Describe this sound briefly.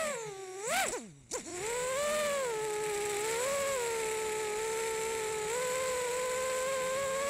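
FPV racing quadcopter's brushless motors whining, the pitch rising and falling with the throttle.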